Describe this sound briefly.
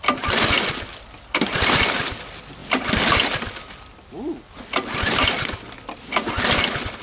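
Briggs & Stratton 625 series lawnmower engine being pull-started cold, before it has been primed.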